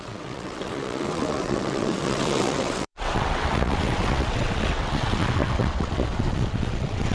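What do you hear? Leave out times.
Sea waves washing against the shore with wind buffeting the microphone.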